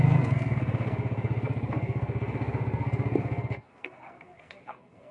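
Small motor scooter engine running at low revs with an even, fast pulse, then switched off and cutting out suddenly about three and a half seconds in, leaving a few faint clicks.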